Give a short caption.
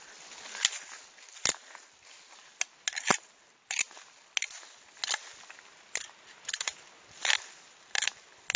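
Old machete chopping brush and branches.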